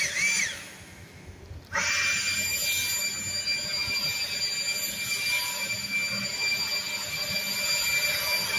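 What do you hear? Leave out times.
Battery-powered handheld leaf blower running with a steady high-pitched motor whine and a rush of air as it blows grass clippings off a concrete sidewalk.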